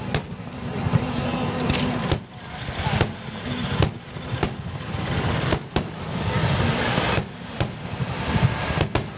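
Fireworks firing in quick succession: sharp, irregular bangs and cracks, more than one a second, over a continuous low rumble.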